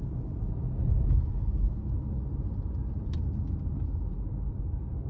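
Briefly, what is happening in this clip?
Steady low rumble of a car being driven on the road: engine and tyre noise, with a few faint brief clicks.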